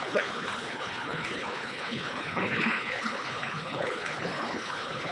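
Steady rush of river water around a small boat as it runs through a shallow riffle.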